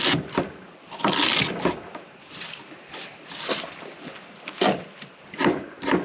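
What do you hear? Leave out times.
Chef's knife chopping vegetables on a wooden cutting board, each stroke a sharp knock. The romaine comes first.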